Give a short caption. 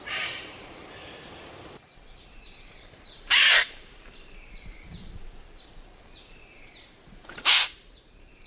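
Western Parotia (Parotia sefilata) giving loud, short, harsh 'shack' calls.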